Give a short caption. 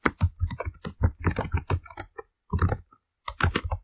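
Typing on a computer keyboard.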